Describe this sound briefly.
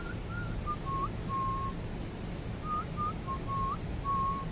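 Short, high chirps come irregularly over a quiet background.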